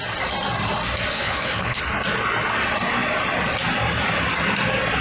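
Light, scattered clicks and ticks of a crossbow and its bolt being handled as the bolt is set onto the rail, over a steady background hiss.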